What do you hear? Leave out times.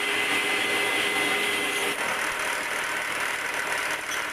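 Milling machine running.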